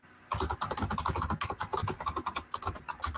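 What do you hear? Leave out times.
Typing on a computer keyboard: rapid runs of key clicks broken by a few brief pauses.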